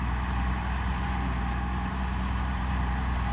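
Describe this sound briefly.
Heavy diesel engine of earthmoving machinery running steadily.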